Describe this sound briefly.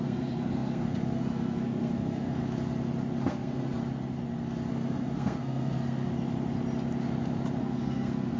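Boat's diesel engine running steadily close by: a loud, even low drone with a constant hum that does not rise or fall.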